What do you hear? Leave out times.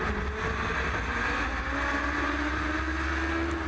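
Legend race cars' Yamaha four-cylinder motorcycle engines running loud onboard: a steady low drone while the cars roll slowly in formation.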